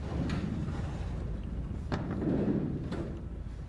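An aluminium aircraft wing being hauled by webbing straps into a wooden cradle: rubbing and scraping with three sharp knocks, the loudest stretch about two and a half seconds in.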